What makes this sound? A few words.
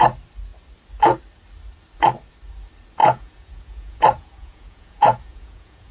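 clock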